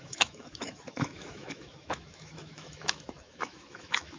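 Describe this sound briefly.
Close-up eating sounds of a mukbang meal of fish curry and rice: wet chewing and lip-smacking, heard as a dense run of sharp, wet clicks with a few low thumps in between.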